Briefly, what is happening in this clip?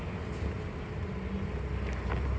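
City bus heard from inside the cabin while riding: a steady low engine and road rumble, with a few faint steady whining tones and scattered short rattles and clicks.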